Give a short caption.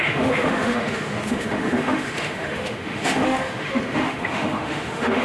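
Wooden spatula stirring chicken curry in thin gravy in a pan: wet sloshing and squelching, with a few light knocks of the spatula against the pan.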